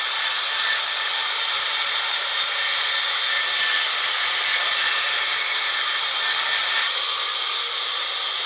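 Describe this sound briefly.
Vertical band saw cutting lengthwise through a teak log: a loud, steady noise of the blade in the wood with no pauses.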